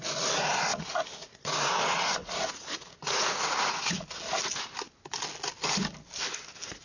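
CRKT Razelcliffe compact folding knife slicing through corrugated cardboard, a rough scraping and tearing with each stroke, about five cuts in a row that stop about a second before the end.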